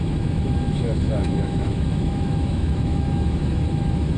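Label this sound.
aircraft cockpit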